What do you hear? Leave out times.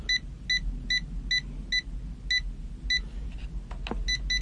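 Multimeter's non-contact voltage (NCV) detector beeping: short high-pitched beeps at irregular intervals.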